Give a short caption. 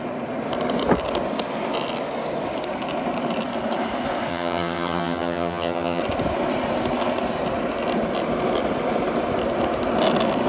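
Skateboard wheels rolling steadily over street asphalt, with scattered clicks from bumps and cracks in the road.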